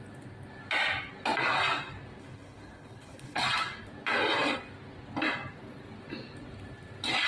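Metal tongs scraping and clinking against a frying pan in about six short bursts, as pieces of beef are picked up and moved into another pan.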